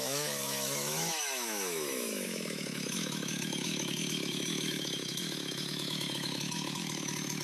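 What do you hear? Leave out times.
Chainsaw revved up and down several times.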